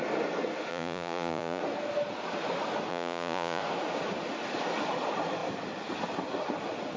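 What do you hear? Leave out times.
Passing Matterhorn Gotthard Bahn train, an HGe 4/4 electric locomotive and its coaches, going by close alongside on the next track: a loud, steady rush and rumble of wheels and bodies with some clickety-clack over the rail joints.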